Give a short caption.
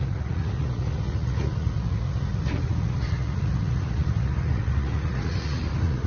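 A heavy earthmoving machine's diesel engine running steadily.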